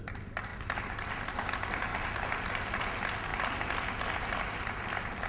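Audience applauding, the clapping building up about half a second in and easing off near the end.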